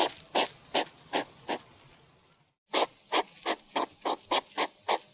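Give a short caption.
Hedgehog crying.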